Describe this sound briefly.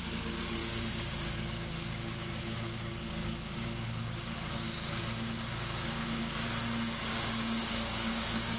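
Scag Tiger Cat zero-turn mower's V-twin engine running steadily as it mows.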